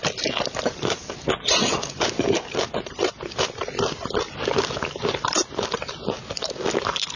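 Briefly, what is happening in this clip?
Close-up crunching and chewing of whole spicy shrimp, the shells cracking between the teeth in many quick, sharp crunches.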